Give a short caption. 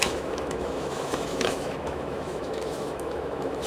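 Notebook pages being handled.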